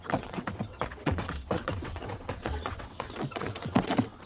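Horse hooves clip-clopping at a walk, several clops a second, as a horse-drawn cart passes; the clops fade away near the end.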